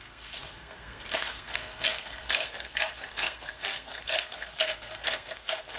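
Hand-twisted grinder cracking pink salt crystals: a quick run of gritty, ratcheting crunches, about three a second, starting about a second in.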